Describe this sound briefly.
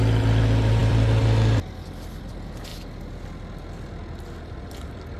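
A motor vehicle engine running at a steady pitch, growing gradually louder.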